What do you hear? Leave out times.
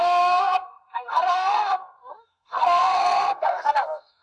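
A man shouting in Arabic at the top of his voice, in several long, strained cries broken by short pauses.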